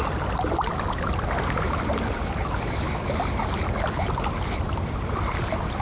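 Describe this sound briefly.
Small waves lapping and gurgling against seawall rocks over a steady low rumble, with scattered light clicks and splashes.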